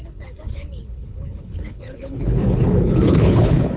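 Car driving, heard from inside the cabin: a low engine and road rumble. About two seconds in, a loud rushing of water swells up as the car passes a roadside waterfall, then cuts off suddenly at the end.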